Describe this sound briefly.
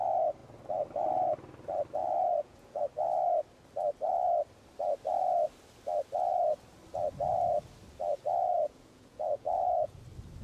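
Spotted dove cooing. It gives a few short groups of coos.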